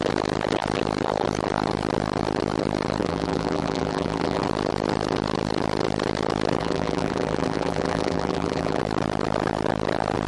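Ship's hull breaking through sea ice: a dense run of crunching, cracking and scraping over the steady low hum of the ship's engine, with a few louder cracks about a half to one and a half seconds in.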